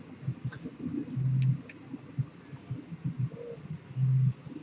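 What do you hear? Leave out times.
Trading cards and a foil card pack being handled: soft scattered clicks and rustles.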